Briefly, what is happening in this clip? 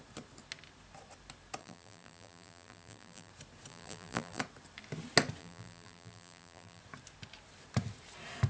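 Hand-handling noise of a Huawei P10 smartphone and its small parts on a work mat: scattered light clicks and taps with a few short scraping rubs.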